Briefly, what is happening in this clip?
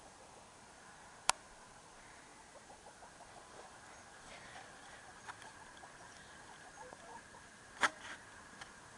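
Camera handling noise.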